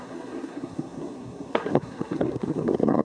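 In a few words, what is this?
fireworks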